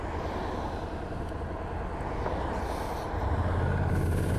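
Motorcycle engine running with a low steady hum that grows louder about three seconds in.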